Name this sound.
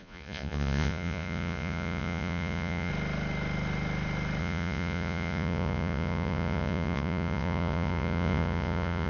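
generator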